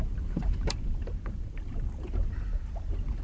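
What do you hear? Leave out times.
Wind rumbling on the microphone aboard a bass boat on choppy open water, with scattered light knocks and clicks.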